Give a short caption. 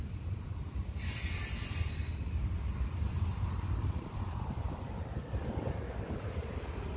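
Freight cars rolling past over a steel girder bridge: a steady low rumble, with several bursts of high-pitched wheel squeal coming and going.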